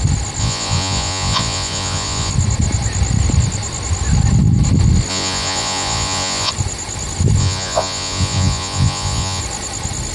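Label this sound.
insect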